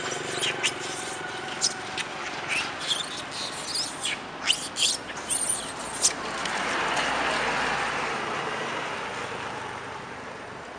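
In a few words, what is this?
chirps, vehicle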